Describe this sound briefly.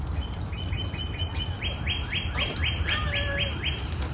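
A bird calling.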